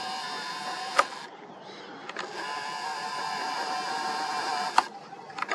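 Camera's zoom lens motor whining in two runs, with a short break about one and a half seconds in and a couple of sharp clicks.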